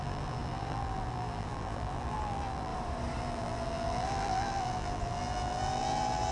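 Dromida Kodo quadcopter's small electric motors and propellers whining steadily, the pitch wavering as the throttle changes and splitting into two close tones in the second half. A low wind rumble on the microphone runs under it.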